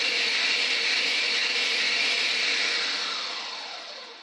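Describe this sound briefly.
Countertop blender running steadily, blending soaked almonds and water into almond milk.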